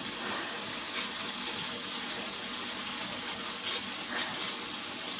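Chili paste for sambal sizzling steadily as it fries in oil in a wok, with a few faint scrapes of the spatula stirring it.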